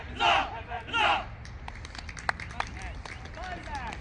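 The end of three cheers from a team of men shouting together: loud shouts about half a second and just over a second in. A few sharp claps and low talk follow.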